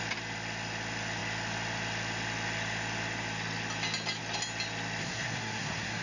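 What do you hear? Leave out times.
Kubota D905 three-cylinder diesel of a small Allmand TLB225 backhoe loader running steadily while the backhoe is worked.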